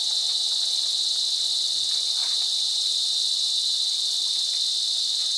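Dense insect chorus, a steady high-pitched drone without a break.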